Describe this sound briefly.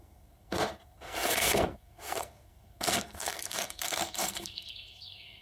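Cardboard packaging being opened by hand: tearing, scraping and rustling in a string of short, sharp strokes.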